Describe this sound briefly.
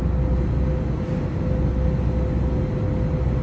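Jet airliner cabin noise during the climb: the steady low rumble of the wing-mounted jet engines and airflow, with a steady hum running through it.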